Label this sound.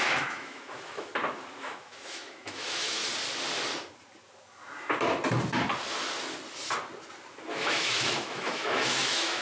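nail gun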